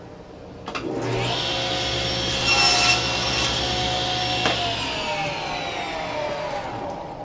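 A table saw is switched on about a second in and runs with a steady whine. There is a louder stretch about three seconds in as the blade crosscuts the end of a wood strip on a sled. The motor is switched off about five seconds in, and the pitch falls as the blade spins down.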